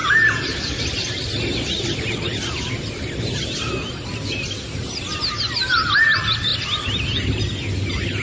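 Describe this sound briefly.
Birds calling.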